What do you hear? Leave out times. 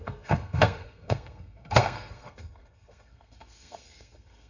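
Knocks and clicks of calipers being fetched and handled at the workbench.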